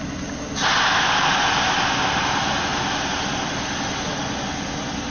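A sudden loud hiss of compressed air venting from a standing electric train starts about half a second in, then slowly fades. A low steady hum sits underneath.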